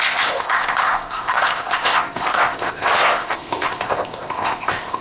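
Nina Ottosson Dog Tornado plastic puzzle clattering and clicking as a puppy paws and noses its spinning layers: irregular knocks of hard plastic on plastic and on the floor, the loudest about three seconds in.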